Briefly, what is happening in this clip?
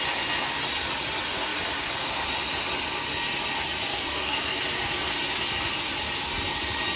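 Large vertical band saw cutting lengthwise through a teak log on a sawmill carriage.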